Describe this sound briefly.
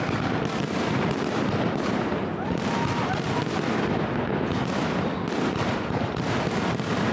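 Fireworks display at close range.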